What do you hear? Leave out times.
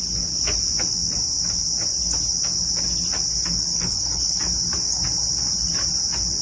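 Steady, high-pitched chorus of singing insects such as crickets, unbroken throughout, with a few short falling chirps over it now and then.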